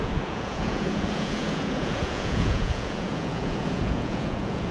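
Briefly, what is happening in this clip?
Wind buffeting the microphone over ocean surf washing against the pier's pilings below.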